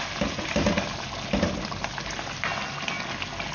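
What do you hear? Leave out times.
Chicken karahi bubbling and sizzling in a steel karahi while a spatula stirs it, with scattered scrapes and knocks against the pan.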